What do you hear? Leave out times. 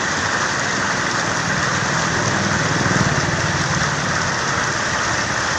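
Steady hiss of rain falling on the surface of a canal, even throughout.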